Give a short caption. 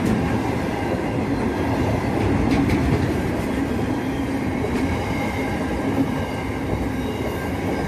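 Intermodal freight train's container wagons rolling past close by: a steady rumble of steel wheels on the rails, with thin high ringing tones over it and scattered clicks.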